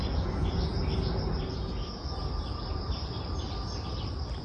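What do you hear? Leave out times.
Insects chirring steadily in the surrounding vegetation: one continuous high-pitched band, over a low rumble.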